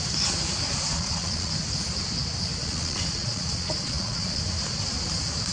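Insects buzzing in a steady, high-pitched chorus, over a low rumble.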